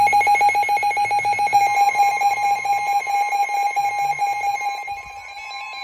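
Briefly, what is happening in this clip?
Several weather alert radios sounding their alarms together for a special marine warning. Two steady high beeps come first.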